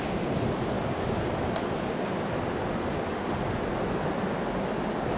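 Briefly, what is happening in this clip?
Creek water rushing over and between rocks in a small cascade, a steady rush.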